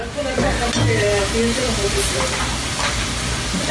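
Egg frying in the hole of a slice of bread in a small nonstick skillet, sizzling steadily, with one sharp click about a second in.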